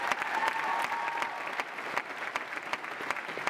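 An audience applauding.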